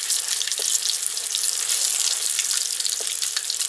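Meat-filled blini frying in a pan: a steady sizzle full of fine crackling, with a couple of sharper pops.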